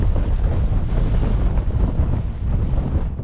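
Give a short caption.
Strong storm gusts battering a small backpacking tent, with a constant low rumble of wind on the microphone.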